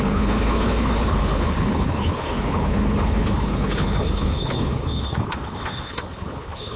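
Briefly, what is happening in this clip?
JCB 3DX backhoe loader's diesel engine working under load as the machine drives into a sand pile, scoops and lifts its front bucket, its pitch rising and falling several times as it is revved. Short high beeps sound now and then over the engine.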